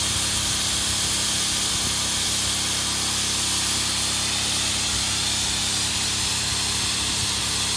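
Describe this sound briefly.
Air pump running steadily while inflating an inflatable platform through hoses: a constant motor hum under an even rush of air.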